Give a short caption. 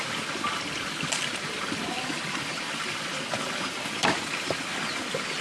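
A large knife chopping through a raw, cleaned turkey carcass on a chopping block.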